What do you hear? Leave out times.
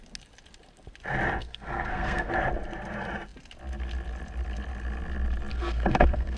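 Muffled underwater noise picked up through a camera housing: water swishing and rumbling, with scraping surges as a fish is picked up and handled close to the camera.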